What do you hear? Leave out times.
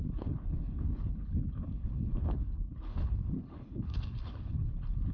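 Wind buffeting the microphone, with irregular footsteps crunching through dry grass and crusted snow.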